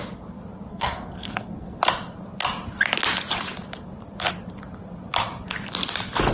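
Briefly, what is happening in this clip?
DIY clay slime with foam beads mixed in being poked, squished and kneaded by hand.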